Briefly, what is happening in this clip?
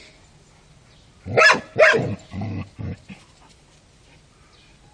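Šarplaninac puppy barking.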